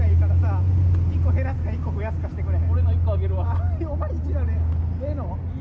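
Two men talking over a loud, low, steady rumble of road traffic beside a city street, the rumble easing off near the end.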